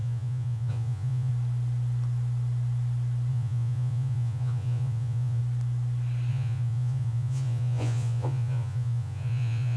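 A steady low hum, with two faint clicks, one early and one after the middle.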